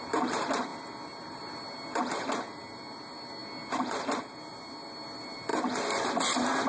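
Compact photo printer running as it feeds out a print. A steady motor whir is broken every couple of seconds by short bursts of mechanical clatter, with a longer, busier stretch of clatter near the end.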